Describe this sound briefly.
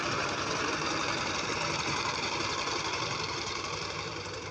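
The 12-horsepower single-cylinder diesel engine of a two-wheel power tiller running steadily under load while tilling.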